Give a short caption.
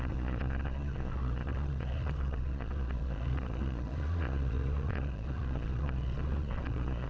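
Outboard motor running steadily as a small inflatable boat pushes through rough, choppy sea, with water splashing against the hull and wind on the microphone.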